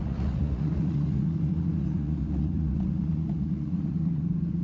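Third-gen Dodge Ram's 5.9 Cummins turbo-diesel straight-six heard from inside the cab, settling into a steady drone about a second in as the ECM-controlled exhaust brake holds the truck back while it slows.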